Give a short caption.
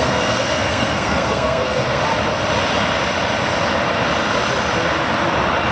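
Aircraft engine noise running steadily and loud, with no rise or fall.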